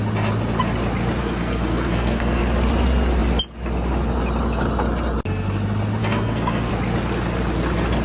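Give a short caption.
Diesel engine of a Komatsu D31PX crawler bulldozer running under working load, its note shifting up and down as it pushes fill. The sound breaks off abruptly a few times.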